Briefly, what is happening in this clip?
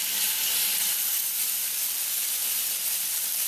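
Vegetables and oil sizzling steadily in a hot wok as oyster sauce is poured into the cleared centre of the pan.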